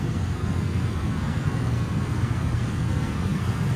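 Motorcycle and scooter engines running at low speed in a traffic jam inside a narrow concrete underpass: a steady low rumble.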